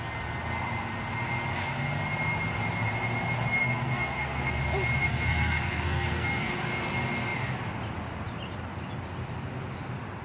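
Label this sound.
engine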